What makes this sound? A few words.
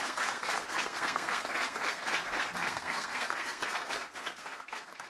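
applause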